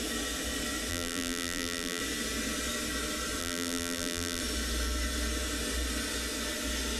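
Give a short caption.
Robot-held CNC plasma torch cutting through domed steel, a steady loud hiss of the plasma arc.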